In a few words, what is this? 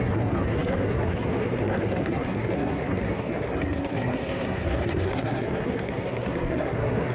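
machine gun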